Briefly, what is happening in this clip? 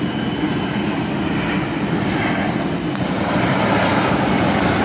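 Jet aircraft noise in two parts.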